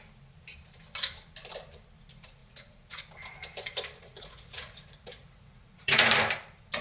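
A metal cooking-pot lid clinking and knocking as it is fitted onto a steaming pot, with a louder, longer clatter about six seconds in.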